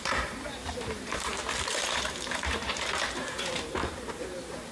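Cardboard trading-card hobby box being handled and opened: a string of sharp taps and clicks, with a denser patch of rustling and clicking around two seconds in.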